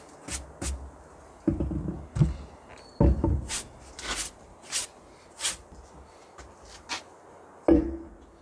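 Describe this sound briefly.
A stiff bristle brush and a hand sweeping a wooden picnic table in short strokes, with several knocks of things set down on the wood.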